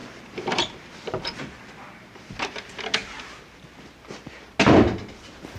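A few light steps and knocks, then one loud, sharp thump just before the five-second mark.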